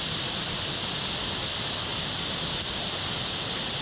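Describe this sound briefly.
Whitewater rushing steadily through a river play hole, loud and even.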